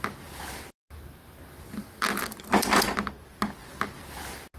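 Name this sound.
mouth click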